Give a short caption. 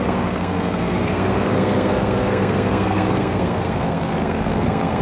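Paramotor engine and propeller running steadily in flight.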